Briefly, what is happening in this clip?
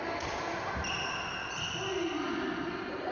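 Shoes squeaking and a shuttlecock being struck on a wooden badminton court, echoing in a large hall.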